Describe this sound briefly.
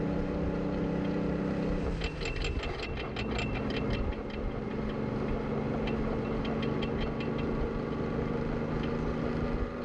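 1950 GMC 970 truck's Detroit Diesel 6-71 two-stroke engine pulling along the highway.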